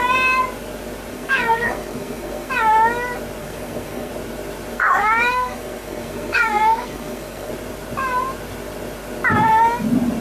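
A domestic cat meowing loudly over and over, about seven long cries spaced a second or two apart. These are the anxious crying of a cat that believes it has been left alone. A soft knock comes with the last cry, near the end.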